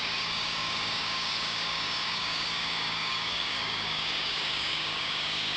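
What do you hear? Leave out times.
Garden tractor engine running steadily while it drives a rear-mounted rotary tiller through wet garden soil.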